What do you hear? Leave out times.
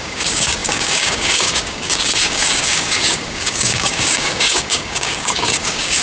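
Paper rustling and crackling in short, irregular bursts as a scored sheet is folded along its diagonal score lines into mountain folds.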